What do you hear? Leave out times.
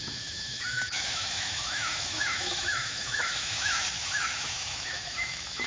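Chopped chili and aromatics frying and sizzling in oil in a steel wok, with a metal ladle stirring and scraping the pan, while birds chirp over and over and a steady high drone runs underneath.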